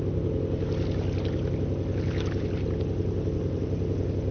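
A boat motor running steadily with a low, even hum.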